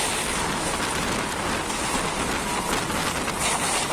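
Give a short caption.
Steady rushing noise and rumble of a moving vehicle, heard from on board with wind buffeting the microphone.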